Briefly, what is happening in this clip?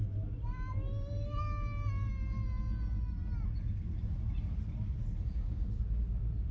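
A steady low rumble throughout.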